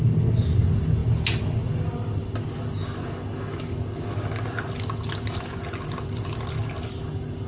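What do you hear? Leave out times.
Diluted white vinegar poured slowly from a glass cup into a steel pot of hot milk, with a metal spoon clinking and stirring: the acid being added to curdle the milk.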